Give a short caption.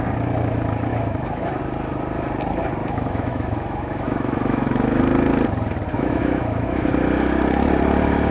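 Kawasaki KLX140G's small air-cooled single-cylinder four-stroke engine running under way, its revs rising and falling.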